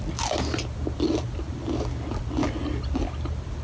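A person biting into a raw pepper: one sharp crunch about half a second in, then several softer crunching chews.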